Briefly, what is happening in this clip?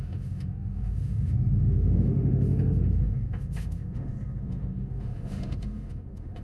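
A vehicle's engine heard from inside the cab, revving up and easing off in several surges as it drives a rough dirt trail.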